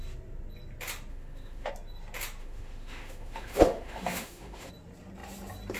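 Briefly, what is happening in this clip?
Scattered light clicks and taps from a golden retriever puppy moving on a wooden floor with paper cups dangling on strings around her, the cups bumping and her paws tapping.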